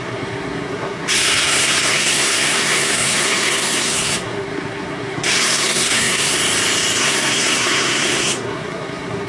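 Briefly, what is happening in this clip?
Sandblaster gun blasting abrasive onto a rusty steel mower deck.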